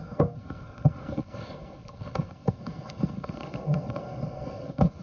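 About half a dozen irregular sharp clicks and knocks from a Phillips screwdriver working the screws on the metal junction box of a canless LED recessed light, with soft rustling between them.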